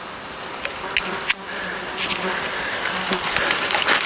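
A flying insect buzzing close by in a steady low drone, with two sharp clicks about a second in.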